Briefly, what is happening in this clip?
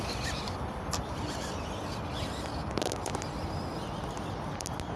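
Small radio-controlled car running across grass and paving, heard faintly over outdoor noise.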